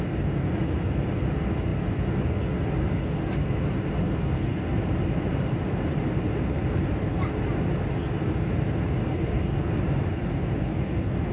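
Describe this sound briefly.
Steady low cabin noise of an airliner in flight, engines and rushing air blending into one even rumble with no change in pitch or loudness.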